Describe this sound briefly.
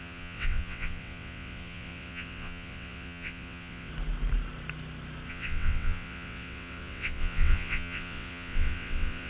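Polaris Sportsman 850 ATV's twin-cylinder engine running steadily while riding a rocky gravel trail, with wind noise and frequent sharp knocks and rattles as it bumps over the stones.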